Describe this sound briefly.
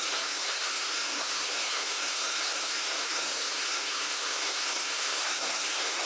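Steady hiss of steam from a metal steamer pot on the boil, steaming sago-cake batter in a loaf pan. A few light knocks come late on.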